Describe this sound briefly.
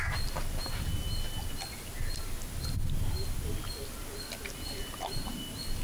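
Wet squelching and slapping of hands rubbing a thick spice marinade into a raw whole chicken.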